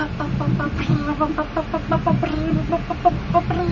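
A high school band playing: a quick run of short, pitched notes, several a second, with lower beats underneath.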